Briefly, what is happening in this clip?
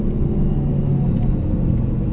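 Cabin noise of a trolleybus in motion: the steady rumble of tyres and running gear on the road, with a thin steady high whine above it.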